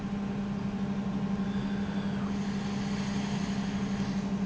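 A steady low machine hum with one strong, even tone and a slight regular flutter in level. A faint rustle rises over it from about halfway in to near the end.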